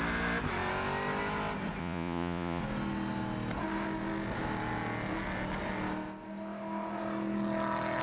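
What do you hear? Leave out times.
Aston Martin V8 Vantage GTE race car's V8 engine under hard acceleration, its note climbing through the revs and falling back at each gear change.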